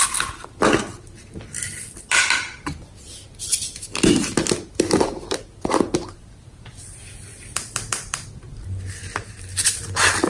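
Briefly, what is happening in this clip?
Plastic toy containers being handled and their lids pried open: irregular short clicks and snaps with quiet gaps between.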